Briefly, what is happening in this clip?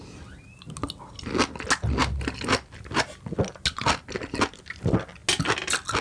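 A person chewing a peeled raw lemon close to the microphone: a dense, continuous run of short mouth clicks and small crunches.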